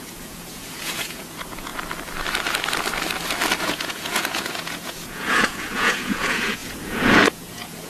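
Plastic seasoning pouch crinkling as it is handled and shaken over a raw chicken, in scattered rustles. Near the end, a louder sudden noise swells and cuts off abruptly.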